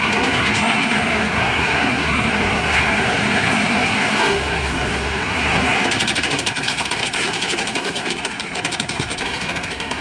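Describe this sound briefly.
Rail-mounted track maintenance machine used for tie replacement.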